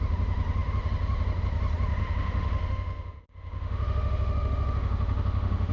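Honda Africa Twin's parallel-twin engine running steadily at low speed. The sound drops out briefly a little past halfway, then picks up again.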